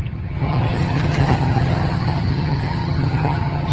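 Drag racing motorcycle engine spun over by a push-on starter cart and then running at a steady, low-pitched idle, without revving.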